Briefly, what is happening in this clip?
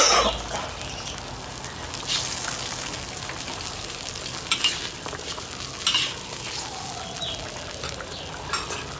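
Soy-sauce braising liquid sizzling and bubbling in a steel wok around a whole chicken, with scrapes and knocks of a metal ladle and wooden spatula against the wok as the chicken is turned.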